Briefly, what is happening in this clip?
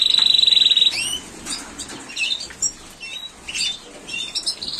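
Spanish timbrado canaries singing.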